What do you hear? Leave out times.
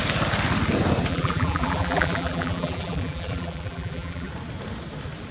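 A motor vehicle passing.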